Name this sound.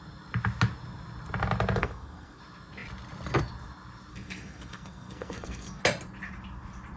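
kitchen utensils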